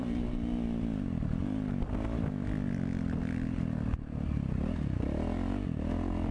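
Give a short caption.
Yamaha YZ450F's four-stroke single-cylinder engine revving up and down repeatedly as the dirt bike is ridden hard round a motocross track, rising and falling with each climb, jump and turn.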